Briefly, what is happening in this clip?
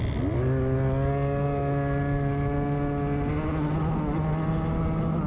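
Dirt bike engines racing off-road. The revs climb, hold and drop again several times as the bikes are throttled up and back off. A steady lower engine drone runs underneath.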